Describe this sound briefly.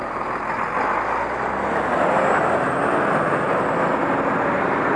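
Heavy road traffic heard from a moving bicycle: lorry and car engines running close alongside, their notes rising and falling now and then over a steady rumble of tyres and wind.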